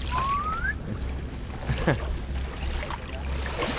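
Water moving against the hull of a sailboat moored at the bank, over a low steady rumble. About half a second in there is a short rising whine.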